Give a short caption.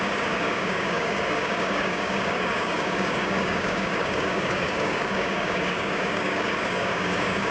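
Stick welding arc crackling and hissing in one continuous, steady run as the electrode burns along the joint.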